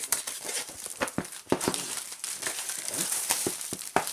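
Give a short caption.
Cellophane shrink-wrap on a cardboard puzzle box being slit with a small blade, giving scattered scratches and clicks.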